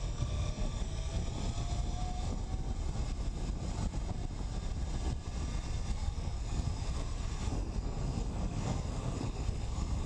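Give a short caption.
Zipline trolley running along the steel cable with a thin, steady whine, over heavy wind noise buffeting the microphone at speed.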